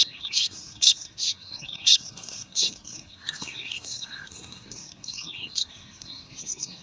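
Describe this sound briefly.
Brown prinia nestlings begging for food.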